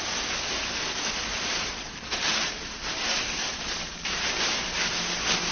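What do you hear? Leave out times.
A large plastic bag crinkling and rustling in quick irregular crackles as it is handled and pulled over a desk fan.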